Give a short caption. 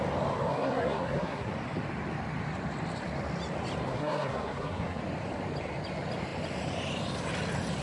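Road traffic: motor vehicles passing one after another, each swelling and fading away.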